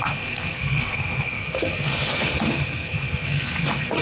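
Wooden spatula stirring potatoes, peas and minced meat in a metal pot, with a few short scrapes and knocks against the pot over a low steady hiss.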